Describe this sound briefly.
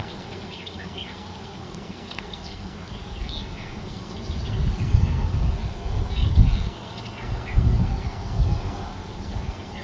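Honeybees buzzing steadily around an open hive, with scattered light clicks and rustles.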